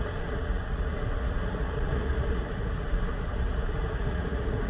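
Motorcycle engine running steadily while riding along, mixed with wind and road noise.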